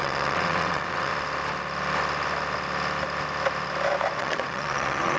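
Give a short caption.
Detroit Diesel engine of an Al-Jon 400 logger/baler running steadily.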